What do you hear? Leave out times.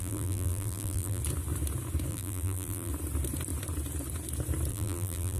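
Firewood crackling in a stove.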